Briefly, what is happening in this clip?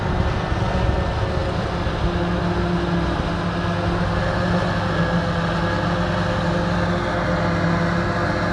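Low, distant rumble of a tractor with a silage trailer.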